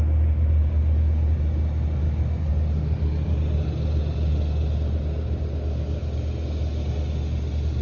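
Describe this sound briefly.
Steady low rumble.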